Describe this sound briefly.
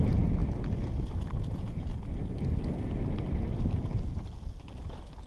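Wind noise buffeting the microphone of a camera carried by a downhill mountain biker, mixed with the rumble and rattle of the bike riding fast over a dirt forest trail.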